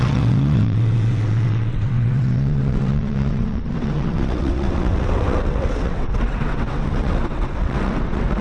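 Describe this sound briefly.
Wind rumbling on the microphone throughout.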